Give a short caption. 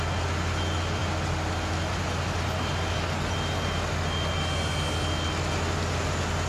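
Ploeger self-propelled pea harvester running steadily while it harvests.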